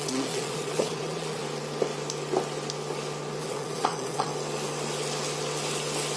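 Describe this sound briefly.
Wooden spatula stirring drumstick pieces and grated coconut in a nonstick kadai, with scattered light knocks of the spatula against the pan, over a steady hum and hiss.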